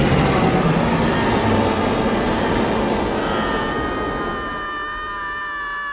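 Several T. rexes roaring together in one long, rough roar that slowly fades. From about halfway, the young green dinosaur joins in with a higher, steady cry that carries on over the fading roar.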